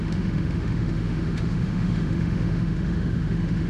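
A sailboat's auxiliary engine running steadily with a fast, even low pulse, the boat motoring under power while the wind is down.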